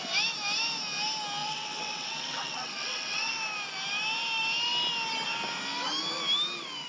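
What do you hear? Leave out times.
Brushless electric motor and 13x6 four-blade propeller of a Multiplex FunCub RC plane in flight, a whine that rises and falls in pitch with throttle and passes.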